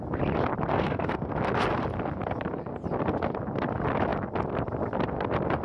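Wind buffeting the microphone: a loud, irregular gusting rumble with no let-up.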